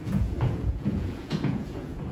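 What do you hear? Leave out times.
A person shifting and rolling over on a padded treatment table: a few light knocks and creaks with clothing rustle, spaced out.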